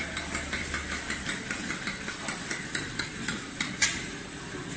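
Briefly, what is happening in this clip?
Class 37 diesel locomotive's English Electric V12 engine shutting down: its low rumble runs on with a faint falling whine.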